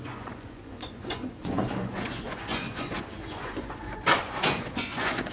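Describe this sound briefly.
Steel rebar clinking, knocking and scraping as the bars of a column cage are handled and tied with wire: irregular sharp metallic knocks.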